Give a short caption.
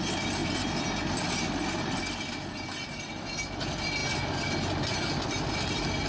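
Mahindra Novo 755 DI tractor's four-cylinder diesel engine running steadily while it drives a Shaktiman rotavator tilling the field.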